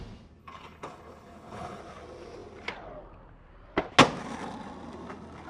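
Skateboard wheels rolling on rough asphalt, with a sharp tail pop about four seconds in and, a quarter second later, the loud clack of the board landing, then rolling on.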